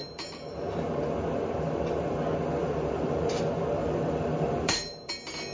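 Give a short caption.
Hand hammer striking a hot steel blank, a forged lawnmower blade, on an anvil. The blows ring and come in quick pairs.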